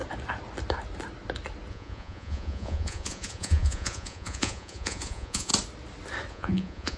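Typing on a computer keyboard: irregular runs of light keystroke clicks, entering a patient's details. A dull low bump stands out about three and a half seconds in.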